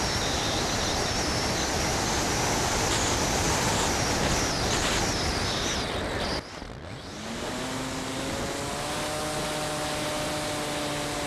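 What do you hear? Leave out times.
A radio-controlled model airplane's propeller drone, heard from on board, drops in pitch as the throttle comes back.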